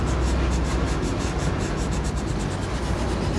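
Crayon rubbing faintly on paper in quick, even strokes as a small area is coloured in, with a brief louder rub near the end.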